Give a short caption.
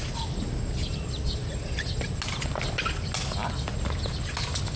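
Irregular sharp knocks of a woven plastic sepak takraw ball being kicked back and forth during a rally.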